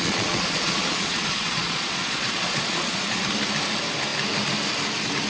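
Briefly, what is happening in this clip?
Model train coaches rolling along the track: a steady rumble of wheels on rail with a low hum.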